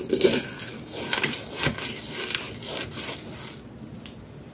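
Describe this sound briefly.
A kitchen knife slicing through partially frozen chicken breasts, in bursts of short cutting strokes with brief pauses between them.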